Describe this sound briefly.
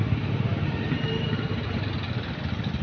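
Motorcycle engine running steadily at low speed in traffic, heard from the rider's seat with road noise.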